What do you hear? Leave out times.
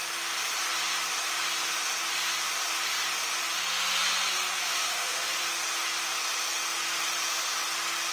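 Angle grinder with a sanding disc running steadily and grinding a steel knife blank, a motor whine over a constant grinding hiss.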